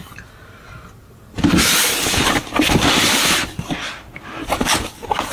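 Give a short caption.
Cardboard box being handled and opened.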